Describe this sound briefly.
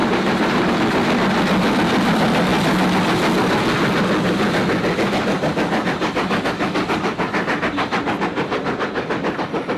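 BR Standard Class 4MT 4-6-0 steam locomotive No. 75014 passing under steam.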